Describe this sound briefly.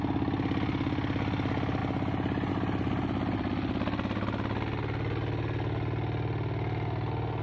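Two-wheel hand tractor's single-cylinder diesel engine running steadily under load as it pulls a furrowing plough through the soil.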